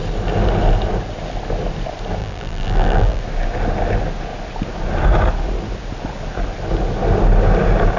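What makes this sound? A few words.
sand scoop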